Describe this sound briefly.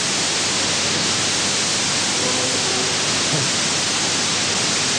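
Loud, steady FM hiss from a National RF-B30 portable radio on its rod antenna, tuned to a weak, faded sporadic-E signal from a distant station on 99.9 MHz. The station's programme barely shows through the noise as faint traces of sound.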